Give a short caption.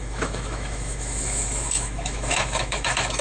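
Light handling noises from hands working trim onto a felt top hat: scattered soft clicks and rustles.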